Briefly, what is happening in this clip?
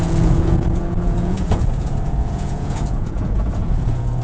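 Subaru rally car's turbocharged flat-four engine heard from inside the cabin, revving hard and rising and falling in pitch through repeated gear changes and lifts, over the noise of the tyres on gravel.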